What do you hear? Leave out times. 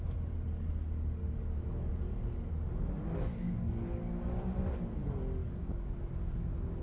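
Alfa Romeo Giulia Quadrifoglio's twin-turbo V6 heard from inside the cabin, its note climbing and dropping in pitch several times as the car accelerates and lifts, over a steady low road and tyre rumble.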